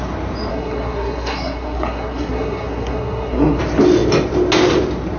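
A heavy squared log being shifted by hand on the steel bunks of a sawmill bed: scraping and a few knocks of wood on steel about three and a half to four and a half seconds in, over a steady low machine hum.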